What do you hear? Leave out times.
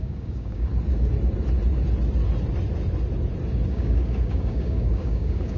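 Airliner cabin noise during the landing roll: a steady low rumble from the wheels and engines on the runway.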